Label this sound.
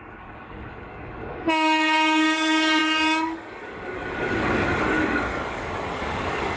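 train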